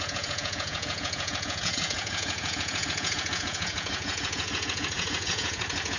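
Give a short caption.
Hakotrac compact tractor's engine idling steadily.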